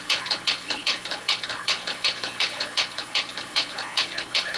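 Cassette deck's record lever and its switch mechanism clicking nearly three times a second as the lever is worked up and down with stop held, spreading freshly sprayed cleaner through a record/playback switch that the owner found clogged with dust. A steady low hum runs underneath.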